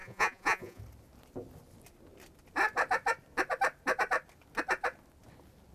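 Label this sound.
duck quack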